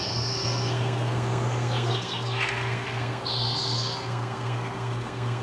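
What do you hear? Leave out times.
Small birds singing and chirping.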